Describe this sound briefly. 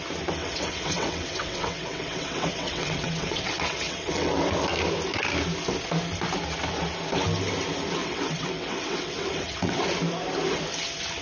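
Kitchen tap running steadily into a stainless steel sink while plastic food containers are rinsed under it, with scattered knocks and clatters of plastic against the sink.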